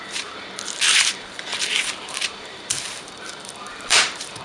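Bubble wrap crinkling and rustling under hands, with a few small clicks and one sharp snap a little after four seconds in.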